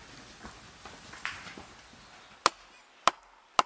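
A wooden baton striking the back of an axe head, driving the blade into an upright log: three sharp knocks about half a second apart, starting a little past halfway after a stretch of faint background noise.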